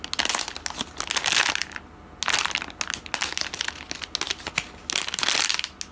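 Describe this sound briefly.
Plastic packaging bag of a squishy toy crinkling as hands handle and squeeze it, in irregular bursts of rustling with short pauses.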